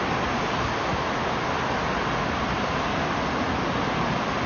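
TEP70 diesel locomotive running as it pulls slowly away, its engine giving a steady, even noise.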